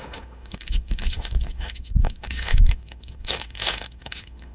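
Foil wrapper of a 2014 Topps Chrome jumbo trading-card pack being torn open and crinkled by hand: a run of crackly rips, loudest in the second half.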